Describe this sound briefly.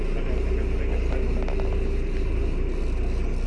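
Fishing boat's engine running steadily: a low rumble with a steady hum over it.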